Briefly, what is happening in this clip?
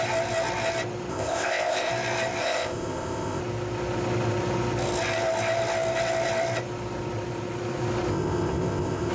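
Wood lathe motor running steadily while a hand-held turning tool cuts a wooden pen blank, a rough scraping of shavings coming off. The cutting stops and starts several times as the tool is lifted off the spinning blank and brought back, leaving the lathe's steady hum in the pauses.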